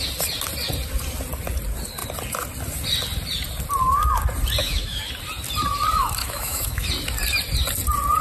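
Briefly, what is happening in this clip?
Animal calls.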